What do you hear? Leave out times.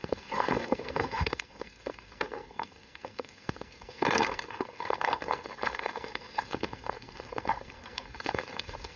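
Mesh funnel trap being shaken out over a plastic basin: the netting rustles and small fish, freshwater shrimp and snails drop onto the plastic in irregular taps.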